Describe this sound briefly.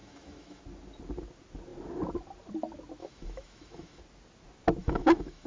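Band-powered speargun fired underwater.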